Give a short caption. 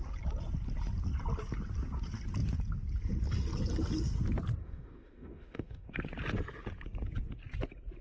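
Underwater sound of water churned by a dog swimming and paddling close to the microphone.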